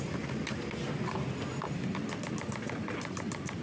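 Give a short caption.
Knife chopping vegetables on a plastic cutting board, sharp taps coming in quick runs, over a steady hum of street traffic.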